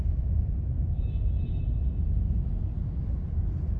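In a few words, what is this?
airplane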